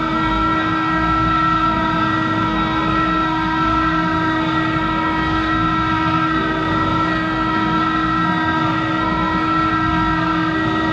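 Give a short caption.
Monarch 10EE lathe running: a steady machine whine of several fixed tones over a low hum.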